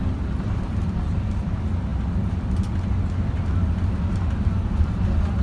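Steady low rumble of a moving road vehicle, engine and road noise running evenly.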